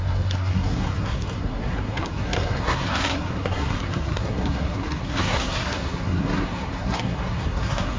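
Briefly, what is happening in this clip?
Motorboat engine running with a steady low drone, with scattered light knocks.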